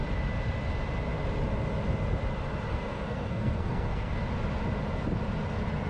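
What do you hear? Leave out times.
Case IH 8250 combines running while harvesting wheat.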